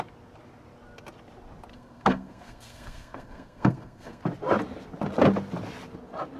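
Plastic engine air intake duct being worked loose by hand and lifted aside: a scattered series of short knocks and clatters of plastic against the engine.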